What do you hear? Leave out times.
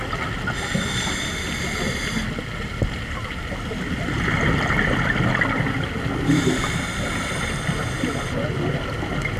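Scuba regulator breathing underwater.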